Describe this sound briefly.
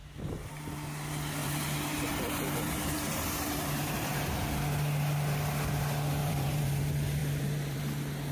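A motorboat engine running with a steady low hum over wind and water noise.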